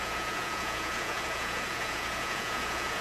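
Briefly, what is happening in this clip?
A fire engine's diesel engine running its pump to supply the hoses.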